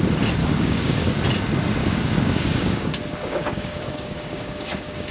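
Small fishing boat under way, with strong wind buffeting the microphone. The wind rumble drops away about two and a half seconds in, leaving a quieter running boat and a faint steady tone.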